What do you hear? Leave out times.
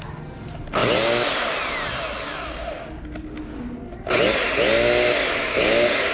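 Hilti TE 7-C rotary hammer run free in the hand for a test after repair and cleaning: four trigger pulls, each motor run whining up to speed and winding down on release.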